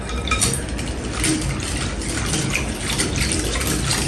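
Wire whisk stirring citrus juice in a glass bowl to dissolve cornstarch and sugar: a steady liquid sloshing with faint light ticks of the wires against the glass.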